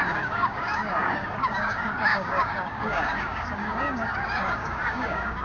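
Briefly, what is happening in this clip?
A large flock of snow geese and Ross's geese calling without a break, many overlapping honks at once.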